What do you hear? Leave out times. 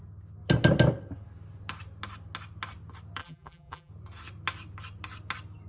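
Wooden spoon scraping and knocking against an aluminium frying pan as it presses and stirs a crumbly flour-and-fat halva mixture.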